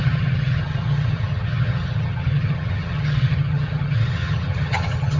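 Steady low rumble of outdoor background noise. Near the end, a few short clicks as a metal-framed glass entrance door is pushed open.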